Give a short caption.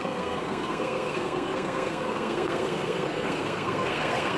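Delivery box truck's engine idling steadily, with an even hiss behind it and a few faint clicks.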